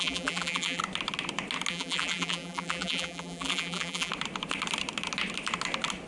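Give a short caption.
Continuous typing on a Piggy 60% gasket-mount mechanical keyboard with stock Water King switches, dye-sub PBT keycaps and a leaf-spring polycarbonate plate.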